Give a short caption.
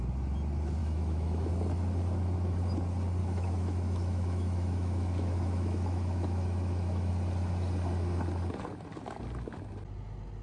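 Heavy diesel engines of earthmoving machines running: a deep, loud drone that shifts in pitch and level several times as the machines work.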